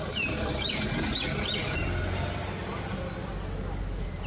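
Birds calling: a run of short, downward-sliding chirps about half a second in, and another run of three or four near the end, over a steady low outdoor rumble.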